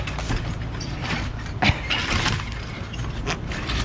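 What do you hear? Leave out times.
Clicks, knocks and rattles of a motorhome's manual roll-out awning being pulled open by hand, its metal arms and rod clattering.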